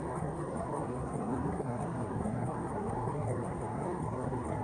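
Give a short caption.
Steady low outdoor background rumble.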